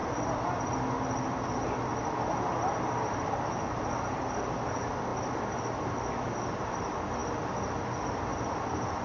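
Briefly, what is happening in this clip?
Cricket chirping in a fast, even pulse without a break, over a steady low background rumble.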